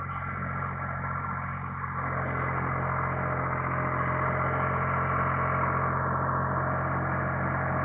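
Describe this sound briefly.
International Harvester 385 diesel tractor running under load while bush hogging, a steady engine drone mixed with the rotary cutter's whir.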